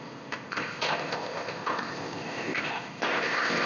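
Skateboard wheels rolling on concrete, growing louder as the board approaches, with a few sharp clicks; about three seconds in, a loud smack as the board lands at the bottom of a stair set, then loud rolling over rough concrete.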